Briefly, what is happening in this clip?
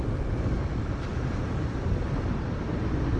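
Vehicle driving along a gravel road: a steady low rumble of tyres on gravel and running gear, with wind buffeting the microphone.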